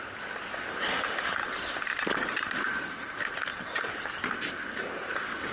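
Wheels rolling over city pavement: a steady rattle with a faint hum, broken by irregular clicks and knocks, the loudest about two seconds in.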